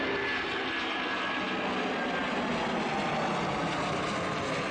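Airbus A330-343's two Rolls-Royce Trent 772B-60 turbofan engines at takeoff thrust as the airliner climbs out, a loud steady jet roar with several whining tones running through it.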